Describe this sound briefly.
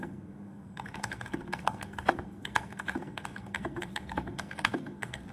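Typing on an HHKB keyboard whose Topre switches are fitted with Novatouch stems and silenced with Hypersphere rings.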